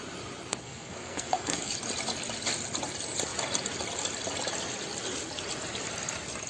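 Rambutan wine being poured through a strainer: a faint trickle of liquid with a few small clicks.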